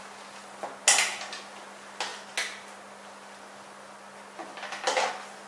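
Metal clanks and clinks as a Snow Peak IGT Slim table frame is handled and its folding wire legs are swung out: a sharp clank about a second in, two lighter clinks shortly after, and a longer rattle of clinks near the end.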